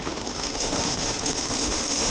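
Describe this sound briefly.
Bicycle tyres rolling over loose, wet rubble and puddles: a dense run of small clicks and crackles.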